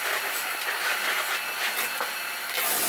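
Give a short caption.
Steady hiss of a propane heater running inside an ice-fishing shelter, with scattered light clicks.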